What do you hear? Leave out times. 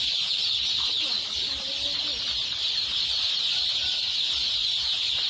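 Hundreds of young native (village-breed) chicks peeping all at once, a dense, continuous high-pitched chorus.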